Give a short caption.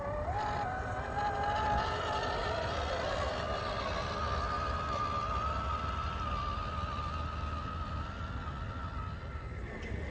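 Electric motor and gear drivetrain of an MST CFX scale RC crawler whining, its pitch rising and falling with the throttle as it climbs over rough ground.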